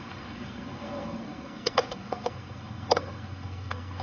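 A few light metallic clicks and taps as a scooter water pump cover is set on its housing and the cover bolts are started by hand: a cluster about two seconds in and another about three seconds in.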